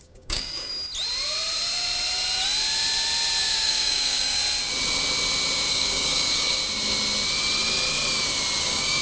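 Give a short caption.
Power drill with a one-inch hole saw cutting through the steel wall of an offset smoker.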